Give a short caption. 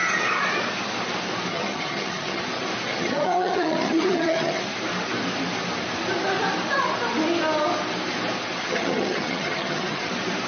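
Steady rush of water from a wall waterfall pouring into an indoor pool, with children's voices coming and going over it.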